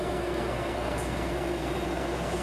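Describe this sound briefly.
NJ Transit diesel-hauled passenger train passing close by.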